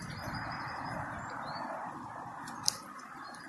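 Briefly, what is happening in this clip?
Light metallic clinks and clicks from a dog lead's metal clip being fastened around a birch trunk to hold a bottle.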